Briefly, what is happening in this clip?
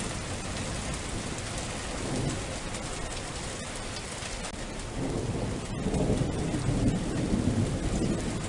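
Steady rain falling on wet ground.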